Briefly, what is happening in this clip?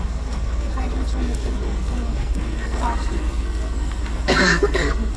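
Indistinct voices over a steady low rumble.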